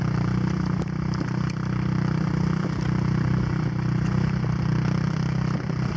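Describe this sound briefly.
Quad (ATV) engine running steadily as it tows sleds, with a steady rushing hiss of sled runners sliding over snow.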